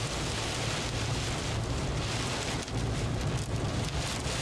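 Pea-size hail and heavy rain pelting the roof and windshield of a car, heard from inside the cabin as a dense, steady patter of hits.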